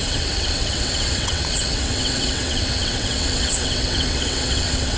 hampi night sounds - night sounds
a bit off the path coming back from a cafe over looking the river at night - feb. 2008
karnatika, india